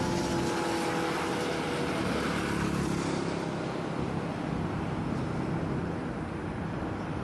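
A large four-engine jet airliner's engines during its landing. The broad roar grows loudest about three seconds in, then settles to a steady rumble as the jet rolls out.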